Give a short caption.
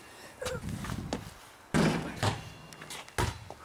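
A basketball bouncing and striking hard surfaces: several irregular, hard thuds.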